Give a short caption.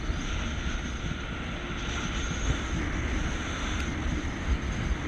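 Jet ski engine and water jet running steadily at cruising speed, with water rushing past the hull.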